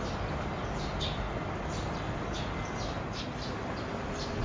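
Small birds chirping: short, high chirps repeating every half second or so over a steady low outdoor background. A rising tone begins just at the very end.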